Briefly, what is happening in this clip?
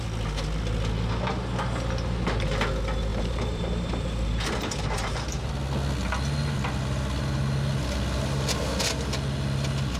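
Caterpillar 312B tracked excavator's diesel engine working under load, with the bogged dump truck's engine also running, as the excavator's bucket pushes the truck out of the mud. The engine note rises and falls in steps, with occasional sharp knocks.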